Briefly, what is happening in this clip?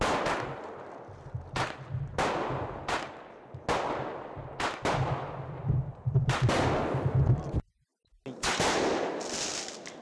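Fireworks going off.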